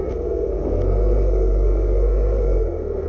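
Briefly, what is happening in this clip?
Honda XR600's single-cylinder four-stroke engine running steadily under way, heard from a camera mounted on the motorcycle.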